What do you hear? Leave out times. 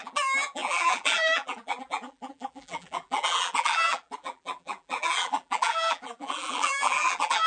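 A flock of chickens clucking and squawking, many calls overlapping.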